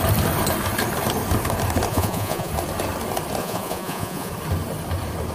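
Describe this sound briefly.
7mm-scale model steam locomotive running past on the layout.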